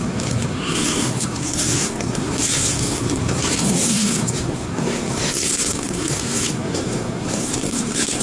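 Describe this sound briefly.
A bare hand kneading and squeezing raw minced mutton mixed with chana dal paste, chopped onion and mustard oil on a steel plate.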